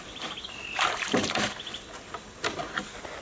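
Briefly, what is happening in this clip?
Scattered knocks and clatter of bamboo poles being handled on a lashed bamboo raft, with short high chirps in between.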